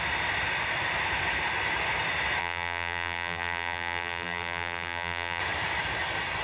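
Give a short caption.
Freight train of hopper wagons rolling past.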